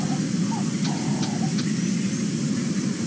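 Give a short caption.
Outdoor bush ambience: a steady low rushing noise.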